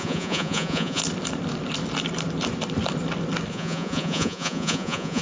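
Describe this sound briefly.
Flemish giant rabbit chewing kale leaves: many rapid, crisp crunching clicks from its teeth, over a faint steady low hum.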